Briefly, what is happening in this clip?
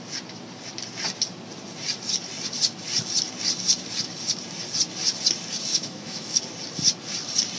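Kitten pawing and scratching at a cabinet door.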